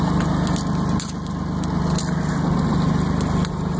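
A boat motor idling with a steady low hum, with a few light metallic clicks.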